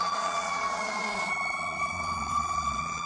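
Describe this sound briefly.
Fire engine siren wailing as the pumper approaches.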